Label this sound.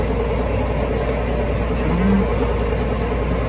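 car trunk lid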